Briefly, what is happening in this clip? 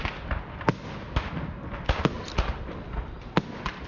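Aerial fireworks display.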